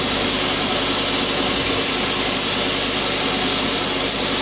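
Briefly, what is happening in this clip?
Vibratory bowl feeder running, its stainless steel bowl full of pencil clips that rattle steadily as they are shaken round the bowl and out along the feed tracks.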